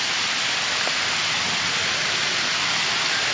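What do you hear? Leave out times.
Waterfall spilling over wide, stepped flat rock ledges into a pool: a steady rushing hiss.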